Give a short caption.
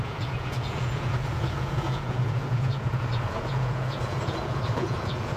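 Diesel earthmoving machinery (a small crawler bulldozer and dump trucks) running steadily, with a deep engine rumble and repeated metallic clanking and rattling over it.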